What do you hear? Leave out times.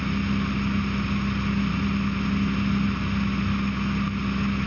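Remos light-sport aircraft's engine and propeller running steadily at cruise, with a constant low drone and the rush of the airstream on an outside-mounted microphone.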